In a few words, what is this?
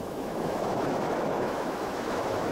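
sea waves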